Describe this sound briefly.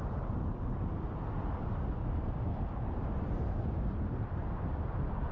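Car driving on a wet road: steady tyre and wind noise.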